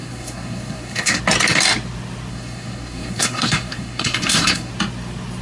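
Small hard objects clicking and clattering in three short bursts, with a couple of lighter clicks near the end: makeup cases and tools being handled and set down on a table.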